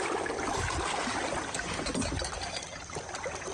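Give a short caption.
Water sloshing and trickling as a wader moves in shallow water and handles gear.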